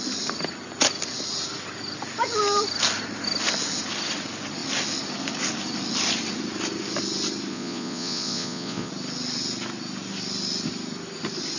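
Insects chirping steadily: a continuous high trill with regular chirp pulses repeating about once a second. Footsteps on grass and light handling knocks come and go.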